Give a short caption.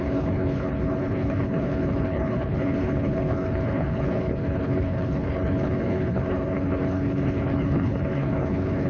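Speedboat engine running steadily at high speed, holding one even pitch with no revving or slowing.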